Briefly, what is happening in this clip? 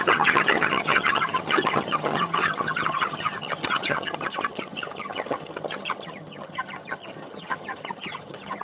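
A flock of meat chickens calling in a dense, overlapping chorus of short cheeps, excited at feeding time.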